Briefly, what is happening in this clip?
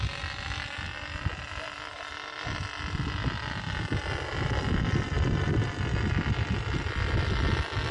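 Mills .75 replica 0.75 cc single-cylinder diesel model engine running in flight on an RC model plane.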